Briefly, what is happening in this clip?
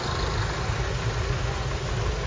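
Several diesel tractor engines idling together: a steady low rumble.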